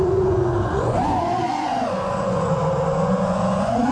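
Five-inch FPV racing quadcopter's brushless motors and three-blade props (RCinPower Smoox 2306.5 2580kv on Gemfan 5.1-inch props) whining in flight. The pitch holds steady, rises sharply about a second in as the motors spin up, eases down, then climbs again near the end.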